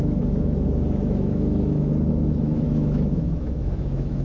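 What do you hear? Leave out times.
A boat's engine running steadily under way.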